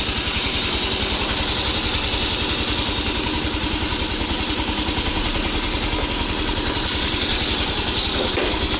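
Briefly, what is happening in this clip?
Honda Super Cub C50's small single-cylinder four-stroke engine idling steadily.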